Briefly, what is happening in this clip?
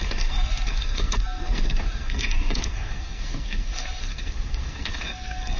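Wind rumbling steadily on an action-camera microphone on a fishing kayak, with scattered sharp clicks and knocks from hands working a hook and tackle while unhooking a blackfish.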